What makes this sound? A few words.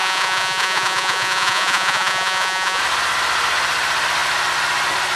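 motorcycle engine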